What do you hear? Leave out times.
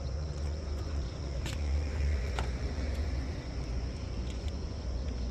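Steady low rumble with a constant high insect drone.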